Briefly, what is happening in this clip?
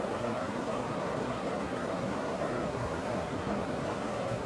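A stream in flash flood, far over its banks, rushing fast through the trees: a steady, unbroken noise of running water.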